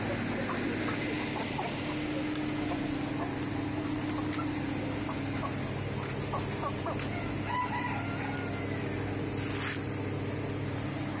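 Chickens clucking in short, scattered calls, with a rooster crowing about eight seconds in, over a steady low hum.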